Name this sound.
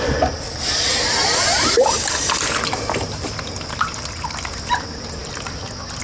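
pouring water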